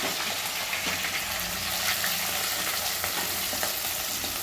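Sliced onions and green chillies sizzling steadily in hot oil in a frying pan, stirred with a wooden spatula.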